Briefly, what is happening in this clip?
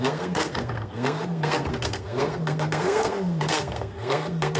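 Car engine on a two-step launch-control rev limiter.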